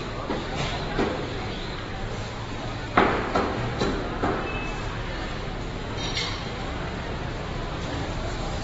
后里第一公有零售市場, Houli Dist., Taichung City - In the Market
In the Market, vendors selling sound, Few business market
22 January 2017, ~10:00